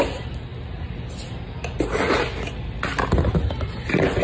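A spoon scooping instant coffee granules from a jar and tipping them into a glass container: soft rustles, then several light clicks and taps in the last second and a half.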